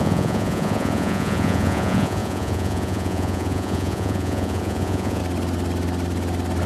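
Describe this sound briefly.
Robinson R22 helicopter running, its piston engine and rotors making a steady, even drone that stays loud and hardly changes.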